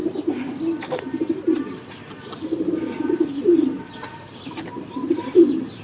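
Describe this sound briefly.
A flock of domestic pigeons cooing steadily, many low throaty coos overlapping without a break.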